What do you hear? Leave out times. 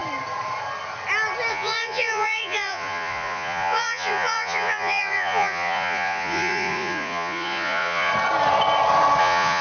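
Model diesel locomotive running on three-rail track.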